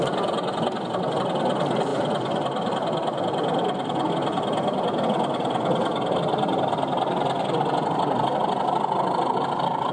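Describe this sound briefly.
Steady engine-like drone from a model diesel locomotive running slowly along the layout.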